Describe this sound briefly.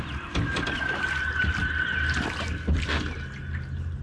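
Water splashing and sloshing beside an aluminum jon boat as a hooked flathead catfish is reeled in at the surface.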